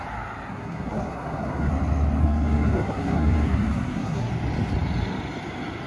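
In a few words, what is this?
fire truck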